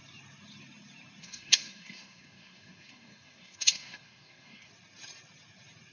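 Two brief sharp clicks about two seconds apart, over a faint low steady hum.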